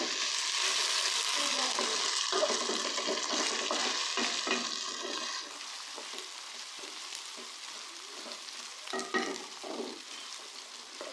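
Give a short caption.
Sliced onions and ginger-garlic paste sizzling in hot oil in a karahi while a wooden spatula stirs them, scraping against the pan.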